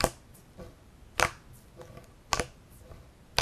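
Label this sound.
slime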